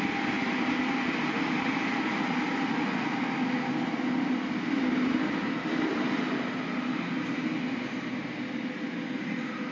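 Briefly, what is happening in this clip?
Steady low rumbling noise with a faint steady hum, played as the installation's audio track.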